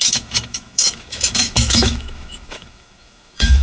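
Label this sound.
hammer and chisel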